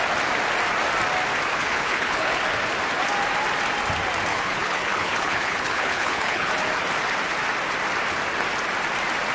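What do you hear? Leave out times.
Large audience applauding steadily in a concert hall.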